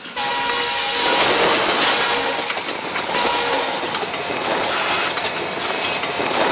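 A passenger train passing close by: a sudden loud onset about half a second in, then a steady rush of wheels on rail with clattering. A few held tones sound briefly near the start.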